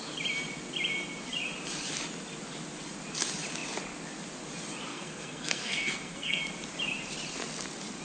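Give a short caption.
Serrated digging knife cutting and scraping into soil and roots in short strokes, with small birds chirping in short groups.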